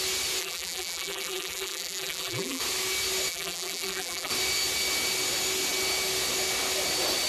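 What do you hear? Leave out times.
Steady whir of an electric motor, an even hiss with a constant hum and a couple of high whining tones.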